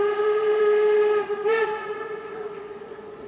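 Steam locomotive whistle sounding a long, steady single-pitched blast that breaks off briefly and swells again about one and a half seconds in, then fades slowly away.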